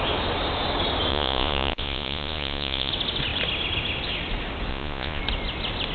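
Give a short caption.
Songbirds singing in the forest, with many short chirps and trills over a steady rushing background noise.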